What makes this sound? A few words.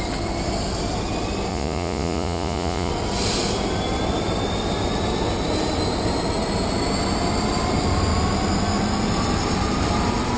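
diesel train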